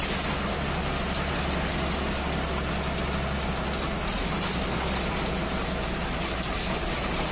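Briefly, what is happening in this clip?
Truck engine running steadily at highway speed, heard loud from inside the cab together with road and wind noise.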